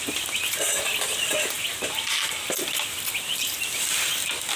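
A chicken clucking a few short times, with scattered small clicks of hand-eating at the table.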